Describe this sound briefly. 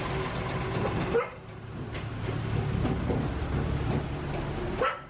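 Dump truck's diesel engine running steadily with a broad hiss over it while its raised bed tips out a load of sand.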